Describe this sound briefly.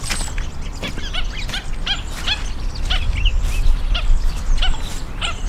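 Waterfowl calling.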